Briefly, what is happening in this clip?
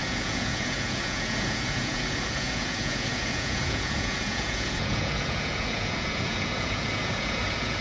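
Wood lathe running while a hand chisel cuts into a spinning wooden shovel handle, giving a steady hissing shave of wood.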